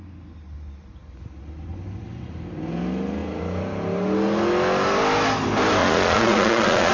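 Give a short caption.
Chevy S10 pickup with a swapped 5.3 LS V8 and T56 manual gearbox accelerating hard down the road.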